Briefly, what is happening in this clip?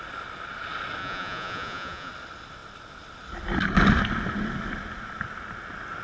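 Small sea waves breaking and washing up a sand beach.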